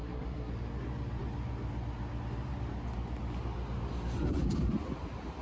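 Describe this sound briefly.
GE PTAC wall air-conditioning unit running with a steady low mechanical hum.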